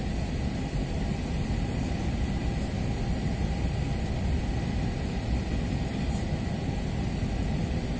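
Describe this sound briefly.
Steady cabin drone inside an Airbus A321-231 in flight: the low roar of its IAE V2500 turbofan engines and the airflow, with no change in level.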